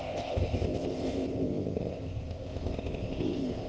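Dirt bike engines revving hard as the bikes pull away and accelerate, the engine note climbing and dropping again and again as the rider works the throttle through the gears.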